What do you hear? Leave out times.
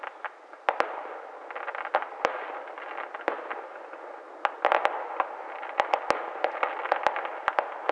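Aerial fireworks display going off.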